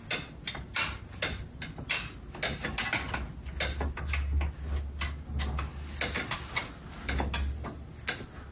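Irregular sharp clicks, about two a second, from hand work on the 1970 Ford F250's seized distributor as it is being freed up.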